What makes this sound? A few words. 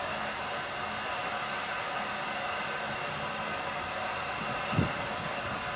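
steam locomotive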